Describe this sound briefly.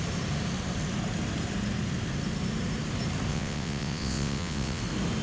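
Motorbikes moving slowly in dense traffic, the rider's own engine among them: a steady rumble of engines and road noise.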